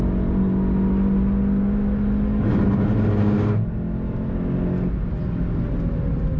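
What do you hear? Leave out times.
Volkswagen Golf 7 GTI TCR's turbocharged four-cylinder engine heard onboard, pulling under acceleration.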